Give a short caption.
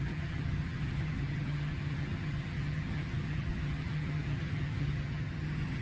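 Steady cabin noise of a Boeing 787-8 airliner on final approach.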